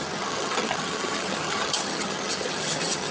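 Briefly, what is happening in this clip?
Handling noises.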